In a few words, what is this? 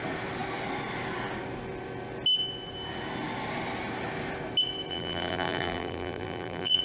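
CNC lathe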